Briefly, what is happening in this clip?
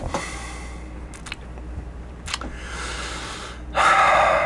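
A man breathing out after a sip of beer: two soft breaths with a few faint clicks.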